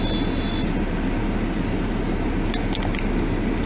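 Steady low rumble of traffic and the car's running engine, heard from inside the cabin through a dashcam. A faint high tone sounds in the first second, and two or three sharp clicks come about three seconds in.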